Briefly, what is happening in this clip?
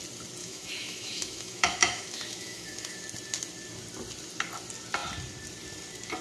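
Chopped onion and green chili sautéing in oil in a frying pan, a steady light sizzle as the onion browns, while a wooden utensil stirs them and taps and scrapes against the pan many times.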